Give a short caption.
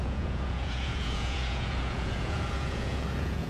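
Heavy diesel engine of a concrete pump truck running steadily under load while pumping concrete, a constant low drone.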